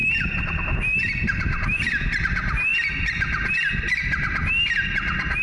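Grey francolin (teetar) calling loudly, about seven calls roughly a second apart. Each call is a sharp high note followed by a falling run of shorter notes.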